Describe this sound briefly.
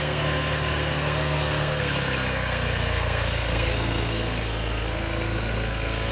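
Small 50cc four-stroke single-cylinder engine running on hydrogen gas.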